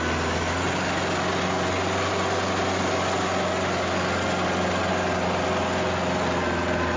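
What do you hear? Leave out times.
Kubota L4740 tractor's diesel engine running under way, its revs rising and falling several times as it is driven.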